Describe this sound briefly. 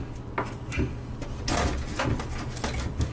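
A few faint clicks and knocks of a computer case's side panel being worked loose and lifted off.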